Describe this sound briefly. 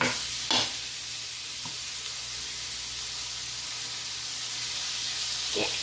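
Swiss chard sizzling in a frying pan, a steady high hiss, with a few sharp clicks and knocks.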